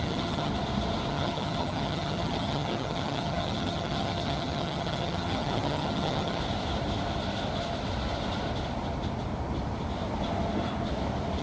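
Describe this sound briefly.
Inside a Class 319 electric multiple unit running at sustained high speed: continuous wheel-and-rail running noise with a steady whine.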